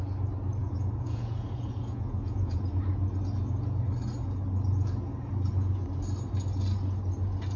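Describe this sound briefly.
A steady low rumble runs throughout, with faint high ticks scattered here and there.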